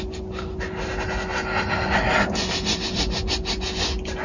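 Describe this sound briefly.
A person eating a soft cookie close to the microphone: quiet mouth sounds and heavy breathing, over a faint steady hum.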